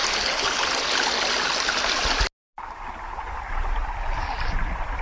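Shallow river running steadily over a pebbly bed, cut off abruptly about two and a half seconds in. After a short gap the water sounds duller and closer, with a low rumble growing toward the end.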